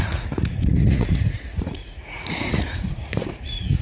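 Footsteps crunching in snow close to the microphone: a few soft low thumps, the loudest about a second in, then quieter.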